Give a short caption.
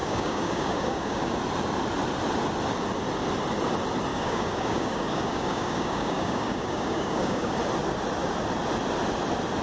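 Muddy floodwater rushing: a torrent pouring down a hillside onto rocks and into a swollen river, a steady, loud rush of water.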